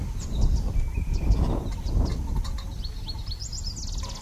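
Wild birds chirping with short high calls, and a fast high trill near the end, over a steady low rumble.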